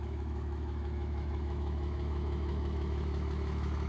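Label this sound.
pickup truck engine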